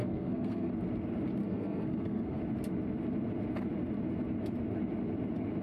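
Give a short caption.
Cabin noise of a Boeing 737-800 taxiing: a steady rumble from its CFM56-7B engines at low power and the airframe rolling over the taxiway, heard from a window seat over the wing.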